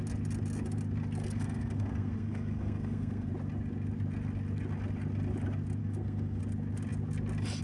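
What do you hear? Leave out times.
Car being driven, heard from inside the cabin: a steady low engine and road drone that holds level throughout.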